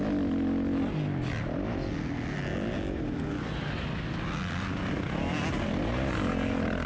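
Motocross dirt bike engine being ridden, revving up and dropping off over and over, its pitch rising and falling every second or two.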